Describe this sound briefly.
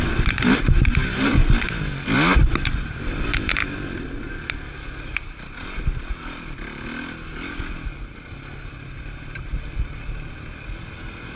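Yamaha YFZ450R sport quad's single-cylinder four-stroke engine, heard from on board, revving up and backing off again and again, with sharp knocks and clatter over the bumps.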